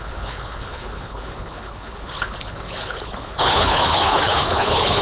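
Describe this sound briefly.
German Shepherd digging in beach sand, its front paws scraping and flinging sand in faint scattered scratches over a steady outdoor rushing noise.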